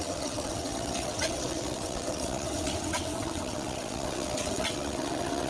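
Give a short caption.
Antique single-cylinder stationary engine with twin flywheels running.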